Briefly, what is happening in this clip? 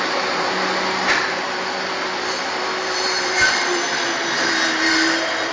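Portable table saw running, cutting bamboo flooring.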